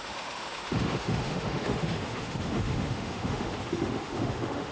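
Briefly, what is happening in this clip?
Heavy rain hissing steadily.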